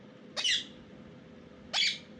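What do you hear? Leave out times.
Rose-ringed parakeet calling.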